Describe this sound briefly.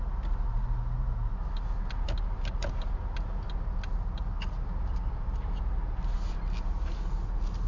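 A Jeep Wrangler's engine running at idle, heard inside the cabin as a steady low rumble, with scattered clicks and knocks from switches and controls being worked.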